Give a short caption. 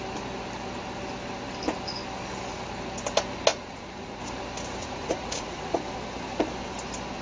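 Steady hiss and low hum of room noise, with scattered light clicks and taps and a few brief faint high chirps.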